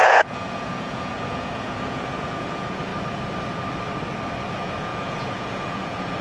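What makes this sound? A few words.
jet engine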